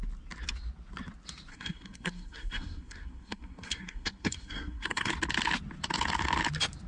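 A small hand chisel paring and scraping the soft plastic end of a grey electrical enclosure: irregular light clicks and scrapes, with a denser run of scraping about five seconds in.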